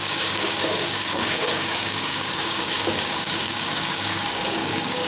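Chopped onion and tomato with ginger-garlic paste sizzling steadily in hot oil in a non-stick wok, stirred with a wooden spatula that gives a few faint ticks against the pan: the tomato being sautéed into the masala.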